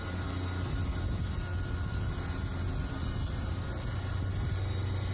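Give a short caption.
Corded Milwaukee circular saw running steadily while cutting a long, continuous line through a sheet of plywood.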